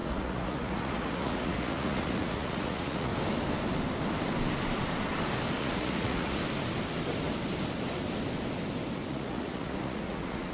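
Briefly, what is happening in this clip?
A loud, even rushing noise with no distinct tones, swelling and easing a few times.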